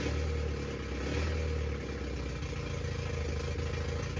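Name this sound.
truck engine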